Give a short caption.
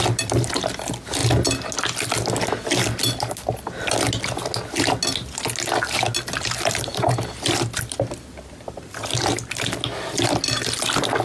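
Thick, glossy slime squeezed and kneaded by hand, giving a dense run of wet squelches and crackling pops from trapped air.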